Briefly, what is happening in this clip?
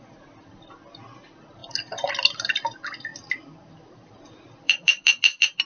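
Hot sauce dribbling from a small bottle into a glass jar.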